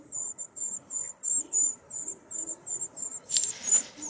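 High, thin begging calls of a northern cardinal fledgling, repeated steadily about four times a second. Near the end there is a brief louder scuff of noise.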